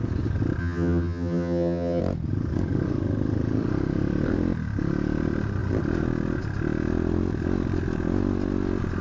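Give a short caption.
Crossfire RM250 dirt bike engine running while being ridden, its pitch rising and falling continually with the throttle.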